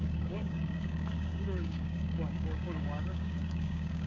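Boat outboard motor running steadily at low speed, a low even hum, under faint voices.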